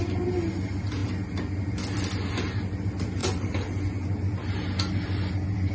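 Scattered light clicks and scrapes of a table knife spreading chocolate spread over a pancake on a wooden cutting board, over a steady low hum.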